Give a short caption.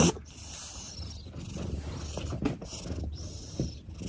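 A white cat purring close up.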